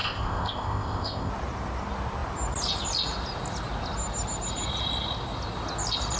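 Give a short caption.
Long-tailed tits calling: short, thin, high-pitched notes, often given in quick little rows of three or four. They sound over a steady low background rumble.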